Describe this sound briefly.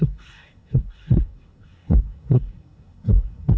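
Recorded heartbeat effect.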